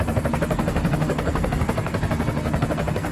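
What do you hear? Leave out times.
Helicopter rotor chop: a fast, even beat over a steady engine drone, slowly fading.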